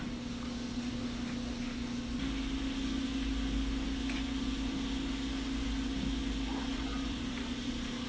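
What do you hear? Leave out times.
Small metal clicks and clinks as the parts of a mini PC's chassis are handled.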